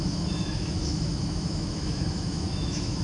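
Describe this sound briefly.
Crickets trilling steadily and faintly in the early-morning countryside, with a few short faint chirps and an occasional tiny tick over a low background rumble.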